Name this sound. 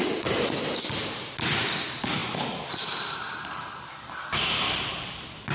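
basketball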